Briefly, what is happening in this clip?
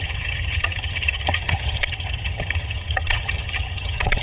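Mountain bike rolling downhill on a loose gravel road: steady crunching of the tyres on gravel, with irregular sharp knocks and rattles as the bike jolts over bumps.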